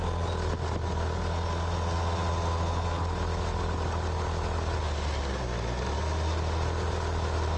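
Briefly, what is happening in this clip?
Small dirt bike's engine running as it is ridden along, a steady low engine note that drops out and picks up again several times.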